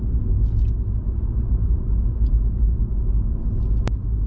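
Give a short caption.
Steady low rumble of a car driving.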